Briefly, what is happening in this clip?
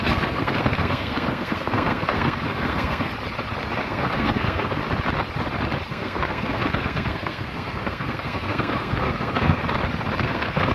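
Running noise of a moving passenger train heard from a coach doorway: wheels on the rails and rushing air, steady throughout.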